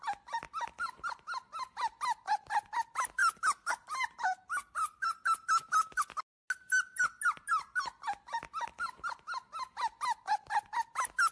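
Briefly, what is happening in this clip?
A recording of a puppy crying in distress.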